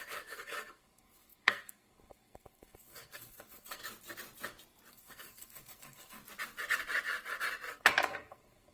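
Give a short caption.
A serrated steak knife saws back and forth through cooked flank steak and rasps against a wooden cutting board, in about five short bursts of cutting.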